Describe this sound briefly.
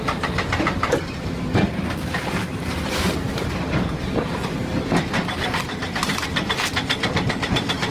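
Hydraulic vibro ripper on an excavator breaking rock: the tooth chatters against the stone in a dense, rapid rattle over the steady running of the excavator's diesel engine, with a few louder knocks of stone now and then.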